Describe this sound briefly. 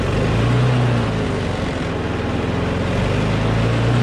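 Single-cylinder Briggs & Stratton Quantum engine on a Craftsman push mower running, its governor spring eased to bring down an rpm that was too high.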